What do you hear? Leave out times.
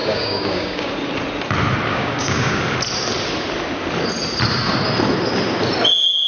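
Basketball game play in a gym hall: the ball bouncing on the court and sneakers squeaking, in a busy echoing hall.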